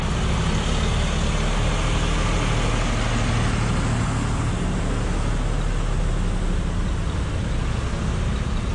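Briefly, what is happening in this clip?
Vintage tractor engines running as the tractors drive one after another through a shallow ford, wheels splashing through the water.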